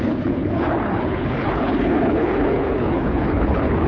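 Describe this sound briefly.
F-16 fighter jet's engine during a display flight, a loud, continuous jet noise whose pitch rises and falls as the aircraft manoeuvres.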